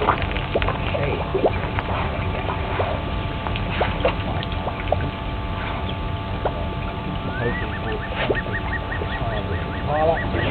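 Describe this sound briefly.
Elephants drinking at a waterhole, with faint splashes and drips of water around their trunks.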